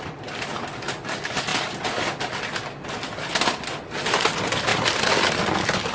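Aluminium foil crinkling and crackling as it is pressed down around the food by hand, a dense run of small crackles.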